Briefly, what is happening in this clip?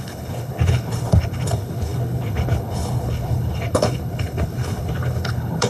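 A colouring tip scratching and rubbing over paper as a drawing is filled in by hand, quiet and continuous.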